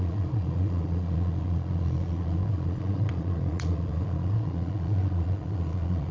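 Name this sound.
hum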